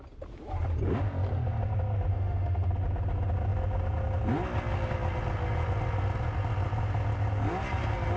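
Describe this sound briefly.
2000 Yamaha SXR 700 snowmobile's three-cylinder two-stroke engine idling.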